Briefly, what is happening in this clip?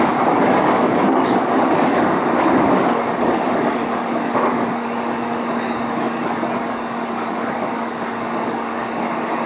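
Running sound heard inside a JR East E531 series electric train's motor car: a steady hum over the constant rumble of wheels on rail.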